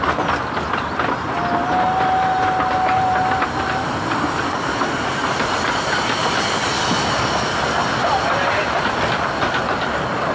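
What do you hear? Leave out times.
A 15-inch-gauge miniature railway train running, heard from an open coach: the wheels clatter and click irregularly over the rail joints and pointwork.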